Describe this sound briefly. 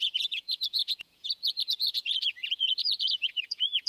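House finch singing: long, rapid warbling phrases of high notes, one after another with short pauses between them.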